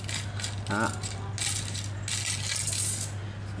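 Shimano carbon ikada fishing rod being handled: a run of light clicks and scrapes from about one and a half to three seconds in, as the thin tip section is drawn out of the hollow handle.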